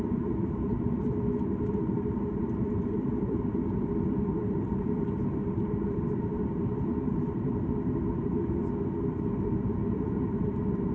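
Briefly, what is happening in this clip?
Cabin noise inside a Boeing 737 MAX 9 taxiing on its CFM LEAP-1B engines at low thrust: a steady low rumble with a constant mid-pitched hum running through it.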